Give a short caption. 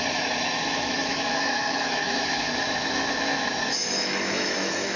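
Tool and cutter grinder's wheel running with a steady whine while the point of a twist drill, held in a jig, is ground against the side of the wheel to put more relief angle on it. The grinding hiss swells and eases a few times as the drill works across the wheel.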